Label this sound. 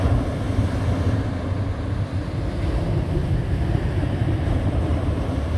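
ocean waves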